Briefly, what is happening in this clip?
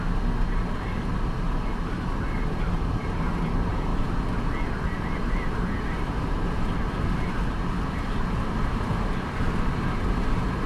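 Steady road and engine noise of a car driving at speed, heard inside the cabin.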